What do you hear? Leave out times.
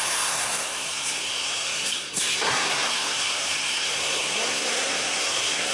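FOREL DFN632A1 automatic desiccant filler (2001) working.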